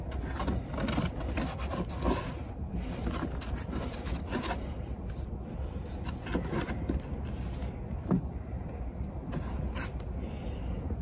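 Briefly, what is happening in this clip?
Hand handling noise at the spark plug access hatch of an inverter generator: rubbing and scraping as the spark plug cap is fumbled with, with three sharp clicks.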